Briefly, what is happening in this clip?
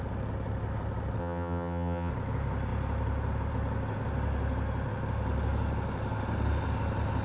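Kenworth W900 semi truck's diesel engine running with a steady low drone.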